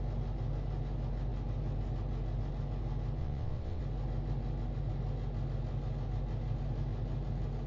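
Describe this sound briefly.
Steady low mechanical hum inside an enclosed Ferris wheel gondola, with a few low tones that hold unchanged throughout.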